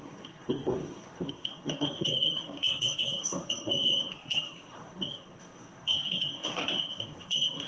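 Dry-erase marker squeaking and tapping on a whiteboard as a heading is written: a run of short, high squeaks, one per stroke, with soft taps of the tip between them.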